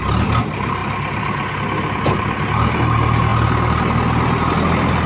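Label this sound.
backhoe loader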